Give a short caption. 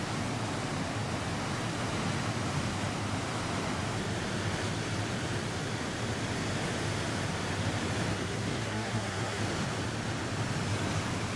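Artificial whitewater rapids rushing: a loud, steady roar of churning water with no breaks.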